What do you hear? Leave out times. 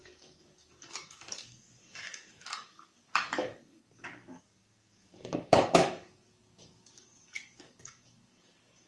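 Eggs being cracked against a bowl.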